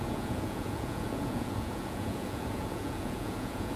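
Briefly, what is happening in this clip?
Steady background air-handling hum, low and even, with a faint steady tone above it.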